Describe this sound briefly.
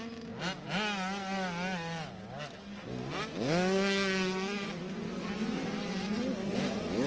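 Several small two-stroke youth motocross bikes racing, engines revving up and down through the gears as they pass one after another, with overlapping rising and falling engine whines.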